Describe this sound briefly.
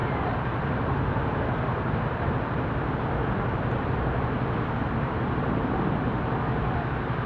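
Steady city street traffic noise, an even rumble with no single sound standing out.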